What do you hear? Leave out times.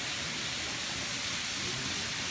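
N-gauge model electric train running around a layout track: a steady whirring rolling hiss mixed with shop background noise.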